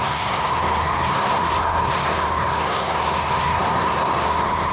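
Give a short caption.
Flymo Maxi Trim two-stroke petrol strimmer running steadily at high revs while cutting grass. It keeps its speed even in thick growth without bogging down, which shows decent power now that the carburettor has been cleaned and it runs well.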